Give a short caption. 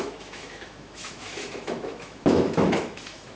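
A wooden room door being opened and shut: a couple of sharp latch clicks.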